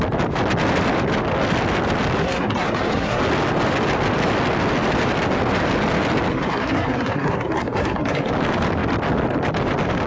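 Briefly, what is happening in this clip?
Wind buffeting the microphone: a loud, steady rushing noise that runs on without a break.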